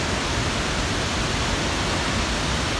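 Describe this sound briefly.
Tall waterfall crashing into its plunge pool.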